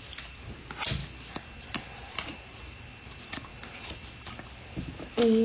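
Baseball trading cards being flipped through by hand, giving light irregular snaps and slides as each card is slipped off the stack, the sharpest about a second in.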